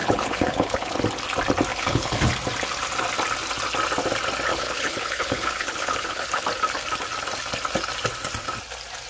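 Whole raw prawns deep-frying in hot oil in a fryer basket, just lowered in: a dense crackling sizzle. It eases slightly near the end.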